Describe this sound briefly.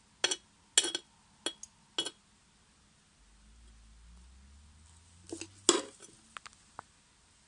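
Long steel tweezers clinking and tapping against the glass of a tarantula enclosure: a dozen or so sharp, irregular clinks in small clusters.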